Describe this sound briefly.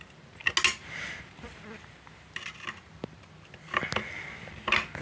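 Small metallic clicks and taps of a feed dog being set on a Juki DDL-8700 industrial sewing machine.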